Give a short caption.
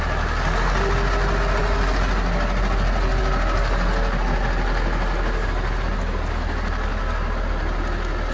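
Heavy truck-style diesel engine running at a steady low idle.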